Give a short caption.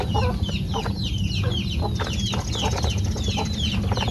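Birds chirping in a dense, unbroken run of short falling chirps over a low steady hum, with small clicks and scrapes from a plastic toy excavator digging dirt.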